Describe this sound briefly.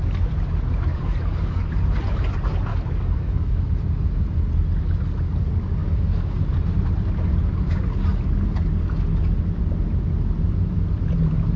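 Steady low engine rumble of a boat.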